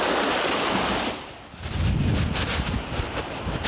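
Shallow seawater washing and fizzing over the sand for about a second and a half. After a brief drop, a low rumble with scattered crackles follows.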